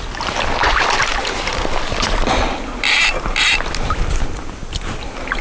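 Handling noise of a landing net and spinning rod and reel being brought in: scattered rustles and small knocks, with two short hissing bursts about three seconds in.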